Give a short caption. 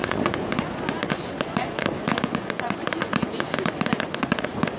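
Fireworks display.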